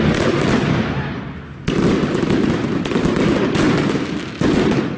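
Fireworks going off: a string of sharp bangs, several in the first second and then roughly one a second, over a continuous hiss and crackle.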